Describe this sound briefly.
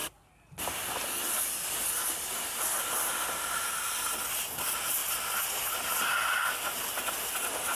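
Car-wash machine's spray gun jetting water and mist onto a tyre and wheel arch.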